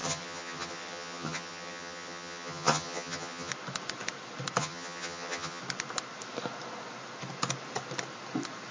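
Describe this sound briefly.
Typing on a computer keyboard: irregular bursts of sharp keystroke clicks with short pauses between words, over a steady background hiss.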